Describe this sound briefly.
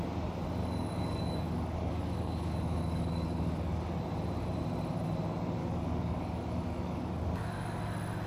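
Steady low rumble of a boat's diesel engine.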